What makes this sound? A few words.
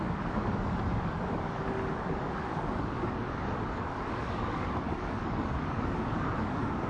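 ambient noise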